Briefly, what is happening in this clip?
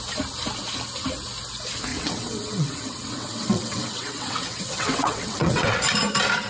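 Kitchen tap running into a sink.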